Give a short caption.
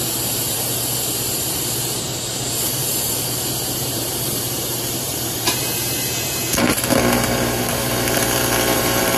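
A wire brush scrubs the metal workpiece in short strokes.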